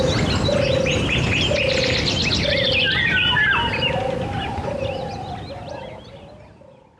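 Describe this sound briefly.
Birds chirping and trilling.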